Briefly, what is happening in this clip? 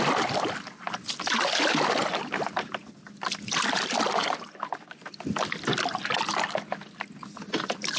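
Stand-up paddleboard paddle strokes.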